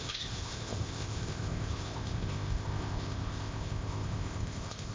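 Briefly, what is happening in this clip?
Turbot steak sizzling in clarified butter on an electric grill's grate: a steady hiss over a constant low hum.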